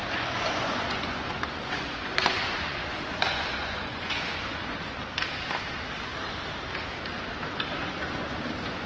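Ice hockey play: skates scraping across the ice under a steady hiss, with about five sharp knocks of sticks and puck, the last near the end.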